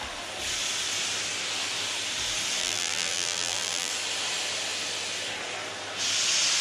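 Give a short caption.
Canister vacuum cleaner running.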